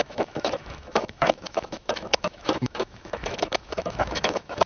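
Pliers gripping and working a bent edge of a steel lawn tractor mower deck: an irregular run of sharp metal clicks and knocks, several a second, with some scraping.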